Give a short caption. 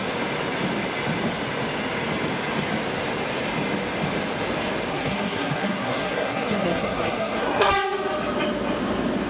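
Passenger coaches of a long express train rolling past at speed, wheels clacking over the rail joints with a steady rumble.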